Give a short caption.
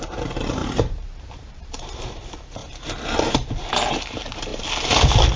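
Black plastic parcel wrapping crinkling and tearing as it is pulled open by hand.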